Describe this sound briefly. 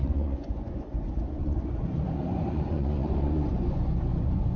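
A detailing brush scrubs a wet alloy wheel's spokes.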